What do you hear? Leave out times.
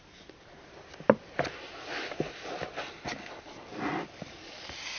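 Paperback book pages being leafed through and smoothed by hand.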